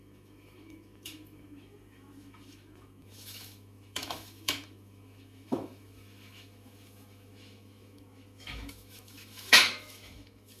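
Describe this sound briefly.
Cookware being handled: a glass pot lid lifted off, pans and utensils knocking and clinking in scattered sharp strikes.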